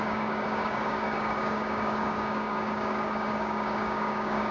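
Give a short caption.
Tobu 10030 series electric train running between stations, recorded inside the passenger car: a steady rumble of wheels on rail with several steady whining tones from the traction equipment, holding an even pitch throughout.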